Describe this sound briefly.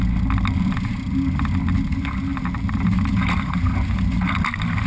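Sea-Doo personal watercraft engine running at speed, with water and wind noise on the camera.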